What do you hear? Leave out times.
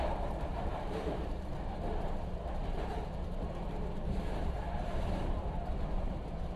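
Running noise of a Kyoto Tango Railway KTR700 diesel railcar under way: a steady low engine drone with wheel and rail noise.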